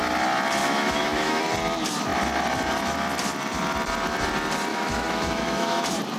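Yamaha R15 V3's 155 cc single-cylinder engine accelerating hard, its pitch rising steadily in each gear, with an upshift about two seconds in and another near the end. Wind buffets the microphone underneath.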